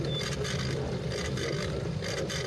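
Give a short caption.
Steady wind noise buffeting the microphone of a bicycle-mounted camera riding through a dust storm, with a fast rattle from the bike over rough ground.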